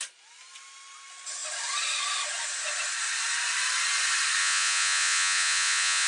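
CNC mill's Z axis jogging the spindle and stock down: after a few light clicks, a steady hissing machine whine from the axis drive sets in about one and a half seconds in, with a faint tone slowly rising in pitch.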